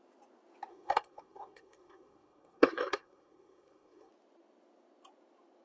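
Light clicks and taps of a small screwdriver and small parts being handled at an open EV charger housing, with a sharper clink nearly three seconds in.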